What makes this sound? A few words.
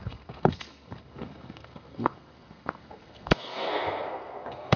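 gunshots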